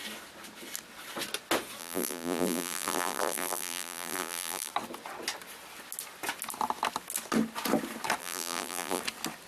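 Irregular scratching and clicking of stag beetles' clawed legs and mandibles on a bark-covered log as they grapple. There is a sharper knock about seven and a half seconds in.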